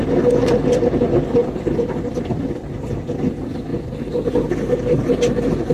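Airliner cabin noise in cruise: a steady low rumble of jet engine and airflow, with a faint steady hum running through it.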